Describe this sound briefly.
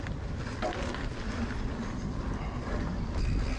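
Mountain bike rolling fast over a dirt singletrack: steady tyre noise with many small knocks and rattles from the bike over bumps and roots, and wind rumbling on the microphone.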